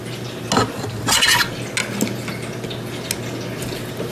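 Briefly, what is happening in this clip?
Plastic Lego pieces clicking and clattering as they are handled and pressed onto a brick tower: scattered short clicks.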